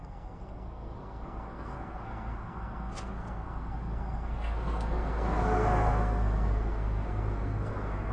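A vehicle passing by: its road noise swells to a peak about five and a half seconds in, then fades away.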